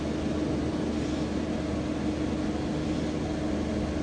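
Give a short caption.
Steady mechanical hum with one constant low tone, unchanging throughout: the room's background noise from a running appliance or fan.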